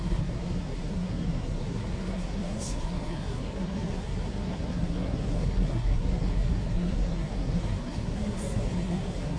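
Steady low rumble of a car's engine and tyres on a snowy road, heard from inside the cabin while driving. Two brief high ticks, about two and a half seconds in and near the end.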